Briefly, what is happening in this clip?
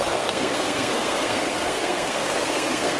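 Shallow, clear river running over a gravel riffle: a steady rushing of water.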